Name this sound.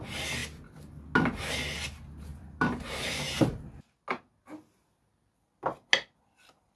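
hand plane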